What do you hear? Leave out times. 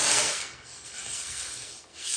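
Hands crushing, rubbing and crumbling a heap of black-dyed baking soda powder: soft gritty crunching and sifting hiss in uneven bursts, with a few louder swells as handfuls are squeezed and let fall.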